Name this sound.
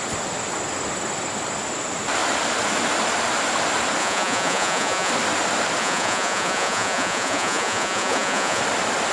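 outdoor ambience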